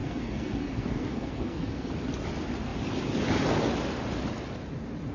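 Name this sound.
ocean waves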